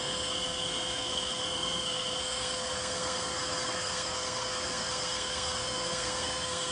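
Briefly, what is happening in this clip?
Vacuum cleaner running steadily, sucking gunk out of a car body's rain-well drain holes through a narrow hose nozzle. A constant hum runs under the suction noise, and high whistles come and go as the nozzle is moved about the holes.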